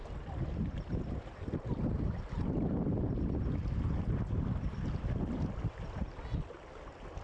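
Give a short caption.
Wind buffeting the camera microphone in uneven gusts, a loud low rumble that swells and drops.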